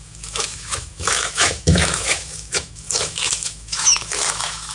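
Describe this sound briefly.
Hands squeezing and stretching floam slime packed with foam beads and glitter, giving irregular crunchy crackles and small pops.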